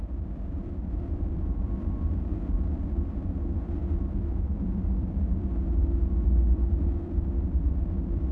drone record in city and processed